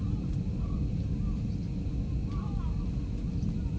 barn swallow nest ... open mic ... recorded in the vestibule of the volunteers hut called Tammy Noddy ... something to do with a Scottish moth ..? nest was over the water butt ... cassette to open reel to sdhc card ... bird calls from ... redshank ... linnet ... curlew ... common tern ... sandwich tern ... any amount of background noise ...